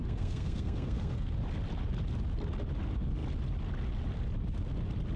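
Strong wind buffeting the microphone: a loud, steady low rumble with a hiss above it.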